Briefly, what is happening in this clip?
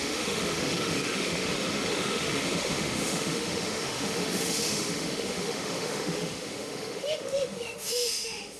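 ICE high-speed electric train pulling out along the platform, its carriages rolling past with a dense rumble and several steady high whining tones, some of them rising in pitch, getting slightly louder. A few sharp clacks come in the later part.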